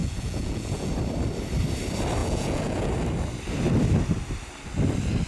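City transit bus driving past close by, engine and tyre noise. Wind buffets the microphone in irregular gusts in the second half.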